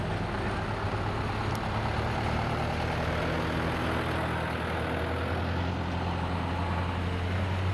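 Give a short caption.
Heavy decorated trucks' diesel engines running as they pull out.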